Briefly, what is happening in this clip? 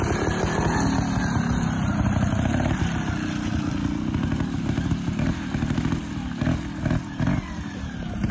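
A Beta Evo 2T trials bike's single-cylinder two-stroke engine runs at low revs and is blipped again and again in short sharp bursts, with a few longer revs as it is ridden over obstacles.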